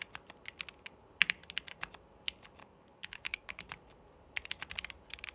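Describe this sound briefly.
Typing on a KBDfans Odin mechanical keyboard fitted with a polycarbonate plate.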